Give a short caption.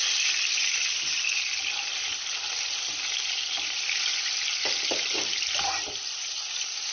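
Fish balls sizzling steadily as they fry in shallow oil in a nonstick pan.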